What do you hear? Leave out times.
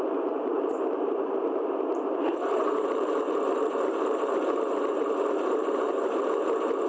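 LGB V220 model diesel locomotive's sound module playing a steady diesel-engine idle through its small speaker while the locomotive stands still.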